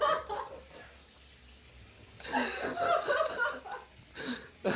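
People's voices without words, mostly laughing and exclaiming, in bursts with short pauses between them, in a small room.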